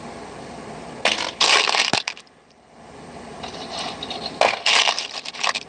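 Small loose metal parts clinking and rattling in two short bursts of clatter, about a second in and again near five seconds, over a steady background hum.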